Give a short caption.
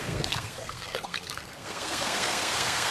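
Ocean surf.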